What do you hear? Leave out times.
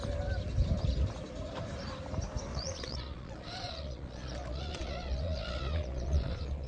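Many birds chirping and calling, with a quick run of short rising chirps in the later part, over a low rumble.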